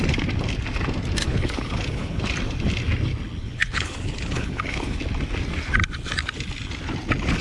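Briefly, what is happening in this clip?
Wind buffeting a handlebar-mounted GoPro's microphone as a mountain bike is ridden fast down a dirt trail, its Maxxis DHF tyres rolling over the dirt and the bike clattering over bumps, with many sharp knocks.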